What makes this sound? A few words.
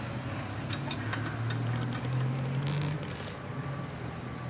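metal clinks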